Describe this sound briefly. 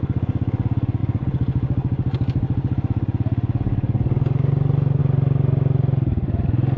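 Motorcycle engine running steadily under way.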